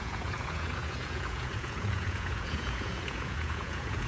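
Shallow pool water sloshing and trickling as a plastic toy water gun is dipped in and filled.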